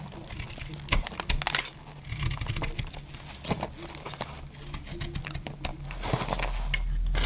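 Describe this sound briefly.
Dry, brittle soap being shaved and cut with a snap-off utility knife blade, thin plates cracking and crumbling off in a dense run of crisp crackles.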